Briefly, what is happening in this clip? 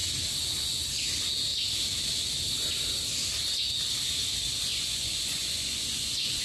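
Forest insects droning steadily at a high pitch.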